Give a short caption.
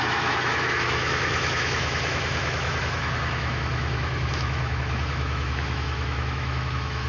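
Geo Metro XFI's 1.0-litre three-cylinder engine idling steadily, heard up close in the open engine bay.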